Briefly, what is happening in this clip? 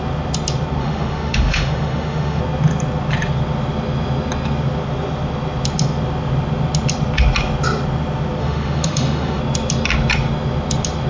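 Scattered, irregular clicks of a computer mouse and keyboard keys while editing in 3D software, over a steady low hum.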